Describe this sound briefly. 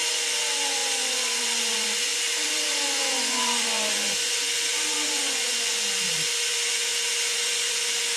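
Metal lathe running steadily while a twist drill bores a small deep hole in 316 stainless steel.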